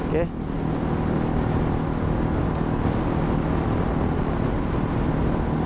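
Yamaha LC135 moped's single-cylinder four-stroke engine running at a steady cruise of about 70 km/h, its tone holding steady, under wind and road noise from riding.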